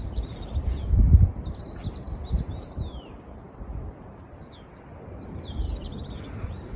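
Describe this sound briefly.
Wild birds chirping and singing, many short, quick, falling calls one after another, over a faint steady outdoor hiss.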